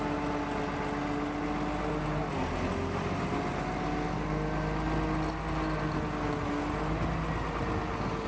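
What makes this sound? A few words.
engine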